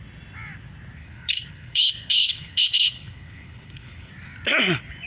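Caged black francolin calling: a quick run of five harsh, loud notes. Near the end comes one more loud, harsh sound that falls steeply in pitch.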